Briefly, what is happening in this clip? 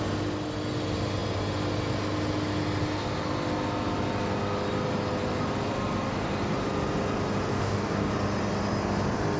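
Engine-driven Wood-Mizer LT70 band sawmill running at a steady, even level as its blade saws boards from a Kentucky coffee tree log and the sawhead travels along the track.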